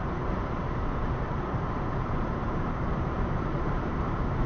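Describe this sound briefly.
Steady road noise inside a car cruising at about 65 mph on the highway: tyre and engine noise at an even level throughout.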